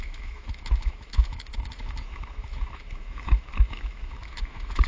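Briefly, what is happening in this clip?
Wind buffeting the microphone of a bicycle-mounted action camera, over a steady low rumble and frequent sharp jolts from riding a bike on a gravel road.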